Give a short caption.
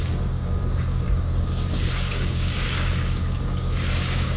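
Water pouring and trickling into a rice paddy herb planter as it is refilled to its level, the splashing swelling and easing several times over a steady low hum.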